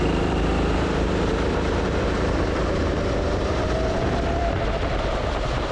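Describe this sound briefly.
Go-kart engine heard from onboard.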